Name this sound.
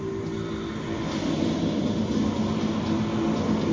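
tractor engine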